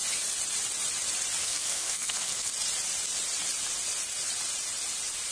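Chopped onions sizzling steadily in hot oil in a kadai.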